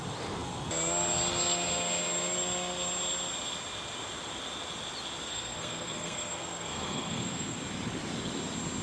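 Foam radio-controlled model plane flying overhead, its motor and propeller heard as a pitched drone that is strongest for a few seconds and then fades, with a thin high steady whine over an airy hiss.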